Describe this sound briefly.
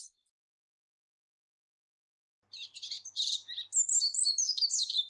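Double-collared seedeater (corbatita) singing.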